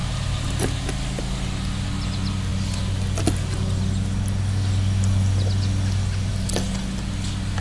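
A steady low hum, with a few faint clicks and taps of a small knife cutting through chicken liver against a plastic table.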